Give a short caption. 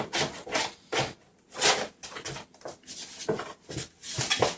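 Empty cardboard 12-pack soda box being batted, pounced on and skidded across a tile floor by kittens: irregular bursts of scraping, rustling and knocking, with a few short quiet pauses.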